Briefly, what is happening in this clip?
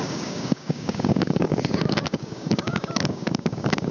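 Motorboat running underway, with wind buffeting the microphone and repeated sharp knocks.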